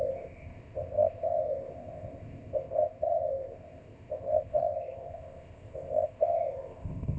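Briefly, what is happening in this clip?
Spotted dove (tekukur) cooing, a male's call to a rival.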